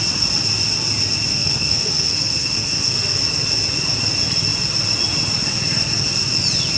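Outdoor ambience: a steady high-pitched insect drone over a continuous low rumble, with two short falling high calls near the end.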